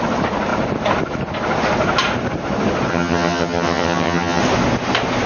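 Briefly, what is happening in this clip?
Wind buffeting the microphone over rough sea water rushing and foaming past a moving ship's hull, a steady loud rush with a few brief ticks.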